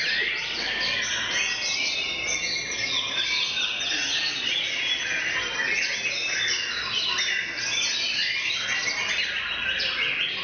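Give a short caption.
White-rumped shamas (murai batu) singing in a dense, unbroken chorus of fast whistles, trills and chattering from many caged contest birds at once, with the caged shama in front singing among them.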